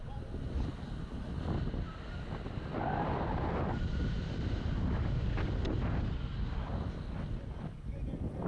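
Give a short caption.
Airflow buffeting the camera microphone in flight under a tandem paraglider.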